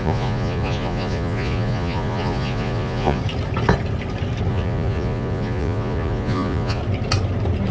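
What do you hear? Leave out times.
Chef's knife chopping garlic cloves on a wooden cutting board.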